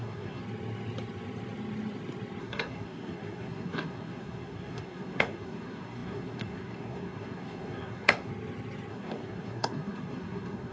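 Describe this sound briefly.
Metal kitchen utensils clinking now and then against dishes, about ten short sharp clicks spread out over a steady low hum.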